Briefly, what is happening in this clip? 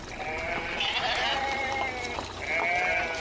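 A flock of sheep bleating: three drawn-out, quavering bleats one after another.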